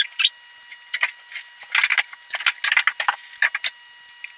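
PVC cement dauber clinking against its small metal can and scraping as glue is dipped and spread on a PVC coupler and pipe end. It comes as a quick, irregular run of light clicks and scratches.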